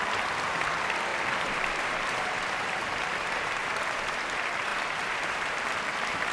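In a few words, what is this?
applause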